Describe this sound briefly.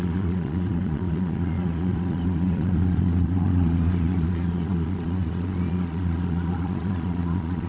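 Combine harvester's diesel engine running steadily.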